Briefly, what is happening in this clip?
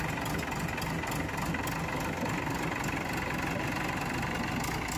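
Backhoe loader's diesel engine running steadily while the front bucket tips a load of soil into a tractor trailer.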